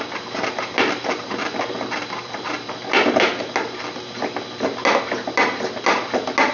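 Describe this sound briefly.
Socket ratchet clicking in repeated short runs while a fairing bolt on a motorcycle is turned.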